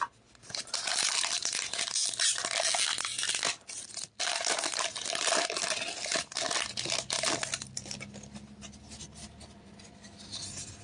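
A booster pack's foil wrapper being torn open and crinkled in the hands. The crackly tearing and crinkling goes on for about eight seconds with a short pause in the middle, then fades to faint rustling.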